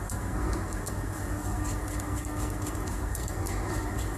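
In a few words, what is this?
small metal parts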